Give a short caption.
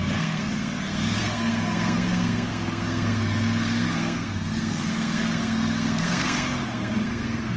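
Monster truck engine running loud and revving, its pitch rising and falling with the throttle as the truck drives across a dirt and grass field.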